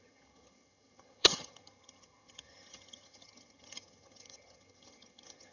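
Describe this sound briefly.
Crinkling and rustling of a clear plastic zip-top bag being handled and opened.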